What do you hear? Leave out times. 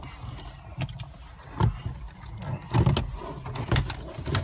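BMW plastic dashboard trim and the centre air vent being pried and unclipped with a trim tool: irregular sharp clicks, knocks and scraping of plastic.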